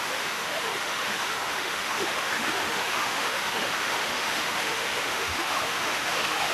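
Fairly heavy rain falling steadily, with a stream of rainwater pouring into a nearly full plastic water drum and splashing on the surface.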